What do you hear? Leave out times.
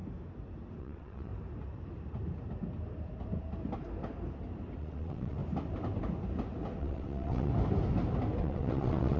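Meitetsu 2000 series μSKY electric train running past on the rails.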